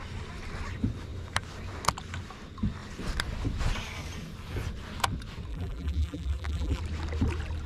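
Handling sounds aboard a fishing boat during a slow retrieve: a few sharp clicks and knocks over a noisy background, with a steady low hum that gets louder about six seconds in.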